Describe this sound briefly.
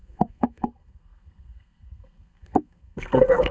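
Water splashing and sloshing around a largemouth bass held by hand in the water beside a small aluminium boat. Scattered sharp knocks come first.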